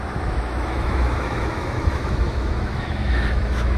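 Outdoor background noise: wind rumbling on the microphone over a steady low hum, with no distinct events.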